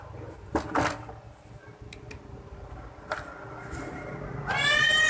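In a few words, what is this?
cat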